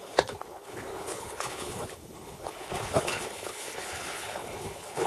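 Outdoor wind noise and small river waves lapping at a snowy shore. There is a single sharp knock about half a second in, and a few fainter knocks and crunches later.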